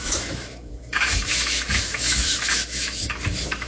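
Wooden rolling pin rolling back and forth over floured dough on a wooden board: a gritty rubbing hiss that swells and fades with each stroke, after a short pause a little under a second in.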